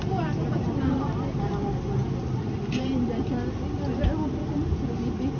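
Busy restaurant din: several people talking in the background over a steady low rumble.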